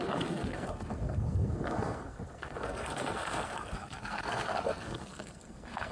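A hooked fish thrashing and splashing at the water's surface beside a boat, in irregular bursts, with wind on the microphone.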